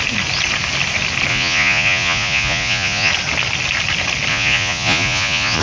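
Sweet potato slices deep-frying in a wok of hot oil: a steady crackling sizzle full of small pops. Near the end it cuts abruptly to a louder low hum of a passing motorbike.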